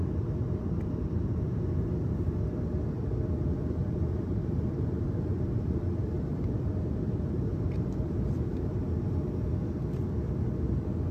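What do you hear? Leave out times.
Steady cabin noise inside a Boeing 757 airliner: an even, deep rush of engine and air noise with no change in level.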